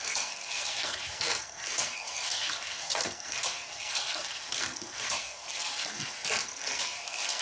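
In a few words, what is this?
toy cars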